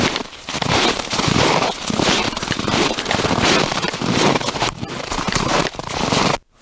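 Footsteps on packed snow at a walking pace, a continuous crackly crunching that rises and falls with each step. It cuts off suddenly near the end, leaving faint quiet.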